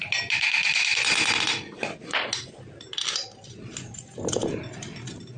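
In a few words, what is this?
hammer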